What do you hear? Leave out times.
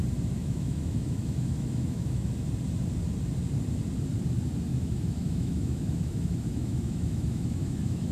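Jet airliner cabin noise heard from a window seat: the engines and the airflow over the fuselage make a steady, even low rumble that does not change.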